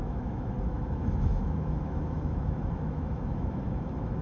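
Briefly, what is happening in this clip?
Steady road and engine noise heard from inside a moving car driving at street speed, an even low rumble throughout.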